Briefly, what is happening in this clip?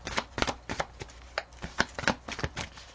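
Tarot deck being shuffled by hand.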